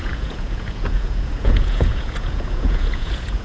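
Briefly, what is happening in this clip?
Paddling a plastic sit-on-top kayak.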